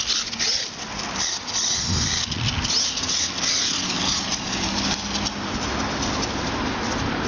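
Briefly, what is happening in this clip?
HPI Savage Flux RC monster truck's brushless electric motor and drivetrain whining on a 6S LiPo pack, the high-pitched whine rising and falling in pitch over and over as the truck speeds up and slows.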